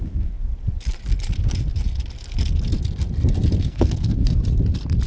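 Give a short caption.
Wind buffeting the microphone in a loud, steady low rumble, with light clicks and taps over the top.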